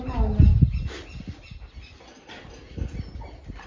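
A person's voice sounds briefly in the first second over a low rumble, followed by scattered faint clicks.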